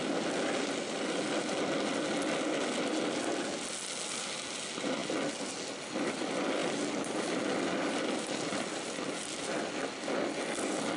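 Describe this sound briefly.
DHC2000 oxyacetylene torch flame hissing steadily while gas-welding a chromoly tube joint.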